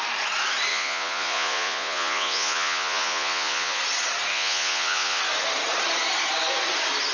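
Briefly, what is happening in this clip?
Several 4WD off-road RC buggies racing on an indoor track, their electric motors whining up and down in short rising and falling sweeps as they accelerate and brake. The whines sound over a steady hall-wide din.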